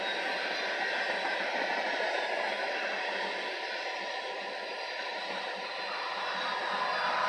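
Freight train's tank cars and covered hopper cars rolling past close by: a steady rushing of steel wheels on rail.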